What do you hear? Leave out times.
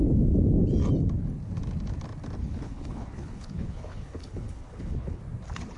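Wind buffeting the microphone with a steady low rumble, over water slapping against a kayak hull; a few faint high chirps.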